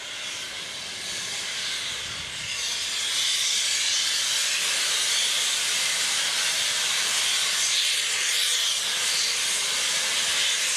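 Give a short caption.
A steam locomotive's open cylinder drain cocks hissing steadily as it moves off slowly.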